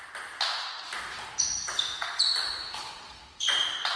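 A table tennis rally: the ball clicks off the rackets and the table, one hit about every half second to a second, each with a short ringing ping and echo from the hall. The hits come louder and closer together near the end.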